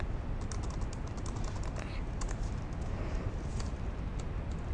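Computer keyboard typing: faint, irregular key clicks as a line of code is deleted and retyped.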